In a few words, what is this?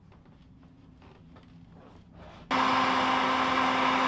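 heat gun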